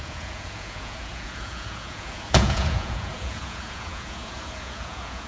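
A single loud bang from a burning car about two seconds in, dying away over about a second, over a steady low rumble.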